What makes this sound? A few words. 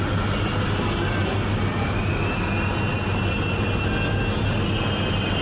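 ambient noise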